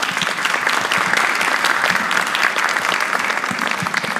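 Studio audience applauding, many hands clapping, building to its loudest in the middle and thinning out near the end.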